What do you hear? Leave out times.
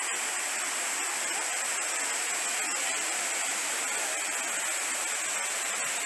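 Steady rush of water from a small waterfall, an even hiss with a thin, steady high-pitched note above it.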